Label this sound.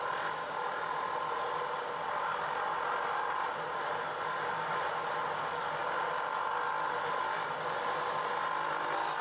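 dirt bike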